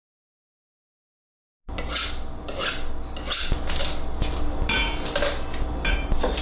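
Silence for about two seconds, then a knife cutting and hands pulling apart a whole raw chicken on a wooden cutting board: a quick run of sharp clicks, knocks and crackling.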